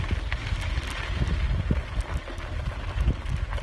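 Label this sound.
bicycle tyres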